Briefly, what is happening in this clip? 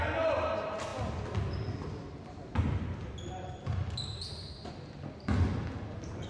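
Basketball game sounds in a large, echoing indoor hall: the ball bouncing on the hardwood court, with players' voices calling out on the court.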